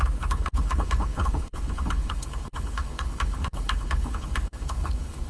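Computer keyboard being typed on: quick, uneven key clicks, several a second, over a low hum.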